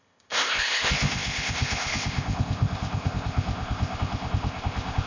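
A 1999 Polaris Sportsman 500's single-cylinder four-stroke engine starts suddenly a little under half a second in, then settles into a steady, evenly pulsing idle. This is the run that primes the oil pump after an oil change, with the clutch cover off and no belt on the exposed primary clutch.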